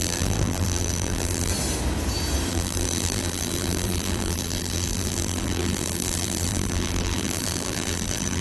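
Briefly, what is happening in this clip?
Freight cars of a long manifest train rolling past continuously, wheels squealing in thin high tones over the steady rumble, with wind buffeting the microphone. Heard through a phone recording from inside a parked car.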